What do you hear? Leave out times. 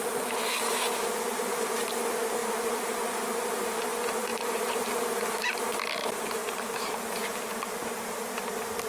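A large number of honeybees from a disturbed feral colony buzzing in a dense, steady hum, with scattered short knocks and taps throughout.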